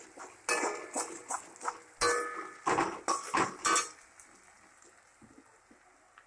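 Metal spatula clanking and scraping against a steel kadai while frying onions are stirred: a quick run of sharp, ringing clinks for about three seconds, then only a faint sizzle of the onions frying in oil.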